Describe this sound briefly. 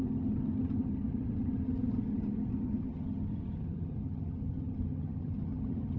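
Citroën Jumper camper van's diesel engine running steadily while the van drives slowly.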